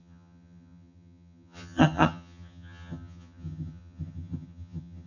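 Two quick sounds falling in pitch about one and a half seconds in, then a string of soft, low bumps and knocks from handling close to the microphone as a top hat is put on and adjusted.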